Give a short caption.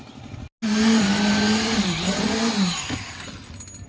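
Engine-driven concrete needle (poker) vibrator running, its pitch dipping and recovering as the poker works the wet concrete in the beam.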